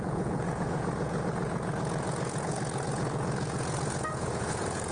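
Class 37 diesel locomotive approaching under power while hauling a train of loaded hopper wagons, its English Electric V12 engine running with a steady deep drone.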